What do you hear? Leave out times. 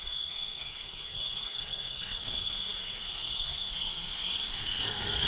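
A steady high-pitched buzzing drone with a thin, even higher whine over it, starting suddenly after a brief silence.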